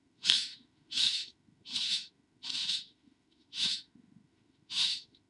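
Seed beads rattling and hissing in a small plastic box as a beading wire is dipped and scooped through them over and over to catch beads. Each scoop is a short rustle, about one a second.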